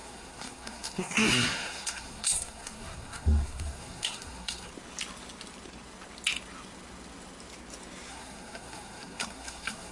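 Eating at the table: chewing and a loud mouth sound with a falling pitch about one and a half seconds in. Sharp clicks of metal chopsticks, tongs and a spoon against the pans run throughout, with a couple of dull thumps.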